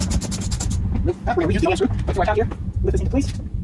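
Ratchet with an 8mm socket turning the screw at the bottom of a car's fender: a quick, even run of clicks about the first second. A person's voice follows briefly, over a steady low hum.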